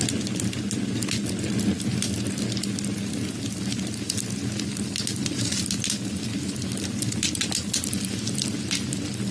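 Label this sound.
crackling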